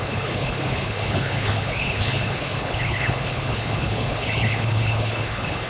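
Outdoor bush ambience: a steady high-pitched insect drone over a low hum, with a brief hiss about one and a half seconds in and two short bird chirps near the middle.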